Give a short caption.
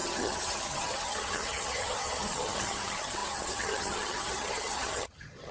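Shower running.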